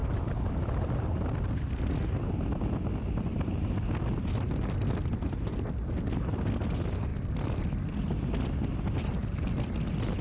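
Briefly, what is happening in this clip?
Heavy wind rushing and buffeting over the microphone of a camera on a motorcycle moving at road speed, with road and engine noise underneath.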